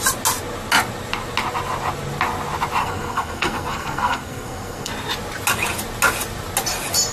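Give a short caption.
Metal offset spatula spreading frosting on a cake, with soft scraping and irregular light clicks and taps as the blade touches the icing and board.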